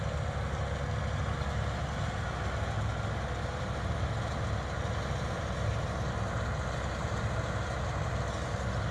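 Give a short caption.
Farm tractor's diesel engine running steadily while pulling a round baler through the hay.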